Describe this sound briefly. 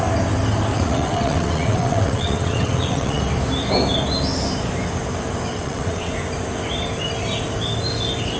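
Many birds chirping in short, scattered calls over a steady, high-pitched insect drone.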